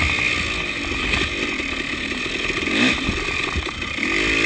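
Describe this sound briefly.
KTM 300 two-stroke enduro dirt bike engine revving up and falling off again and again as it is ridden along a rough trail, with a few sharp knocks from the bike over the ground.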